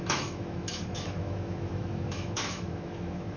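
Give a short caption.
Metal ice cream spatulas clicking and tapping against the steel cold plate of a rolled ice cream machine as rolls are scooped up and set upright: a run of sharp, irregular clicks over a steady low hum.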